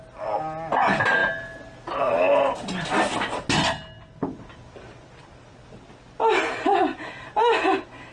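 Metal clanks and clinks of barbell and weight plates, with one sharp loud clank about three and a half seconds in, mixed with a man's wordless vocal sounds after a failed squat.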